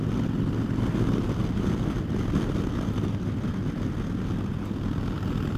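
A 2009 Harley-Davidson Dyna Fat Bob's V-twin engine running steadily at cruising speed through Vance & Hines Short Shots exhaust, a low, even drone heard from the rider's seat.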